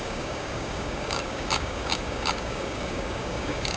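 About five faint, sharp clicks from a computer mouse, irregularly spaced, over a steady low hiss.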